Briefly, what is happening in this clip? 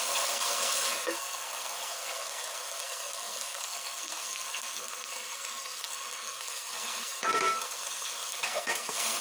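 Onions and spices sizzling in hot oil in a metal pot, stirred with a wooden spatula that now and then knocks and scrapes against the pot.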